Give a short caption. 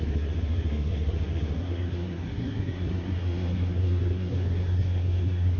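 Horn of a rail-mounted crane maintenance vehicle hauling rails, sounding two blasts.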